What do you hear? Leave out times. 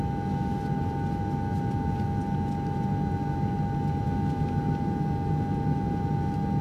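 Aircraft engine running at a steady speed: a low rumble under a constant high whine, holding unchanged throughout.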